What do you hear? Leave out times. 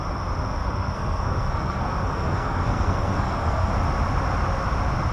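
Steady high insect buzzing, with wind rumbling on the microphone.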